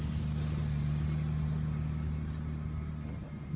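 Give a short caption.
Diesel engine of a Caterpillar Challenger 765C rubber-tracked tractor running steadily under load as it pulls an eight-furrow plough.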